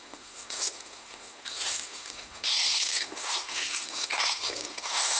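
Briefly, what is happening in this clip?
Dry grass and leaves rustling and crunching in irregular bursts as someone moves through them.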